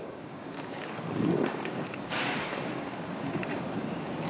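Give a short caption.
Skateboard wheels rolling over pavement, a steady rumble.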